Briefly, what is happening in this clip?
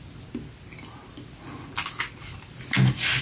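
A person chewing a mouthful of lamb curry and rice, faint and wet, with a few short mouth sounds and small clicks scattered through it.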